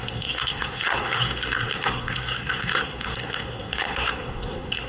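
A trading card pack being opened by hand: irregular crinkling and crackling of the packaging and clicks of the cards being handled, thickest about four seconds in.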